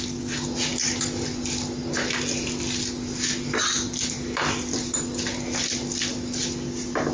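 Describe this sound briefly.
Shredded chicken, egg and spices being mixed by hand in a plastic tray: faint, irregular scraping and tapping against the tray.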